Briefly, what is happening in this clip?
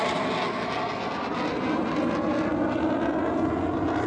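F-16 fighter jet's engine, loud and continuous as the jet flies past, with a rushing noise whose pitch sweeps slowly up and down.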